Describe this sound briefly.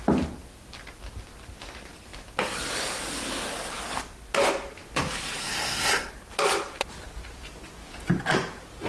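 Drywall knife scraping joint compound along a corner bead: a series of short, sharp scrapes and clicks.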